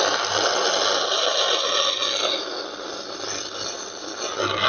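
Stick (MMA) welding arc from an Xcort MMA-305H DC inverter welder burning a 12-gauge electrode at a very high current setting. The arc gives a steady, dense crackling sizzle.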